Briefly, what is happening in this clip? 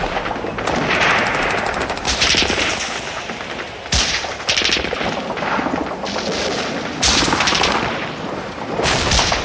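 Battlefield gunfire: machine-gun bursts and single shots cracking over one another throughout, with stretches of low rumble underneath.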